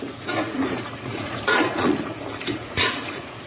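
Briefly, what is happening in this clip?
Metal ladle stirring chicken pieces in an aluminium cooking pot, clanking against the pot several times at irregular intervals, with brief ringing after each knock and scraping in between.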